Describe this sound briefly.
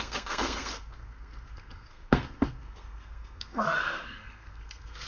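A person eating spicy braised chicken: chewing.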